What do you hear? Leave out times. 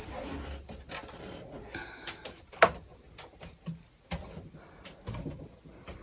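Irregular light knocks and clicks on wood over low rustling handling noise.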